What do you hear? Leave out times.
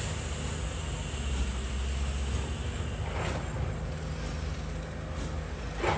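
The diesel engine of a Caterpillar 320D hydraulic excavator runs steadily as it digs.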